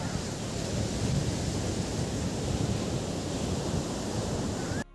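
Sea surf breaking on a sandy beach, mixed with strong wind buffeting the microphone: a steady, dense noise that cuts off suddenly near the end.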